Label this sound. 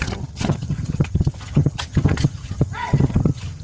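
footsteps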